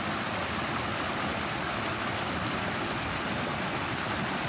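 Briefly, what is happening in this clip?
Small rocky stream tumbling around a boulder in a low cascade.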